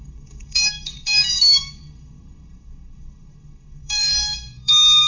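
FPV drone ESC start-up beeps at power-up: a quick run of short rising tones, then a few seconds later two longer beeps, the second higher. The first run comes from the ESC and the second pair from the flight controller; hearing both means the ESC and flight controller are connected and working.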